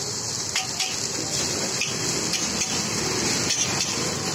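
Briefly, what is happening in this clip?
Dosas sizzling on a flat griddle, a steady hiss.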